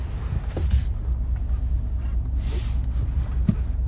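Low steady rumble inside the cab of a GMC Denali pickup creeping along at walking pace, with a few brief swishing sounds and a small click.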